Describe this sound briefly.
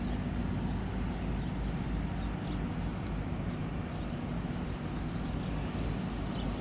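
Road traffic at a busy intersection: cars and trucks passing and idling, with a steady low hum under it.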